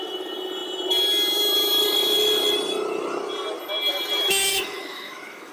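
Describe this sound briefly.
Vehicle horns honking in a traffic jam.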